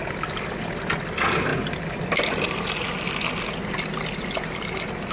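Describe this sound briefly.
Tap water running steadily into an aluminium pot of boiled eggs in a steel sink, cooling the eggs after boiling.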